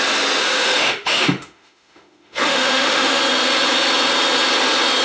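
Ryobi cordless drill driving screws into wooden blocking: one run of the motor that stops about half a second in, a short pause, then a longer steady run of about three seconds.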